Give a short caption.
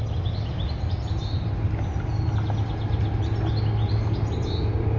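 Small songbirds singing in the bankside trees: quick, repeated high chirping phrases throughout, over a steady low rumble of outdoor background noise.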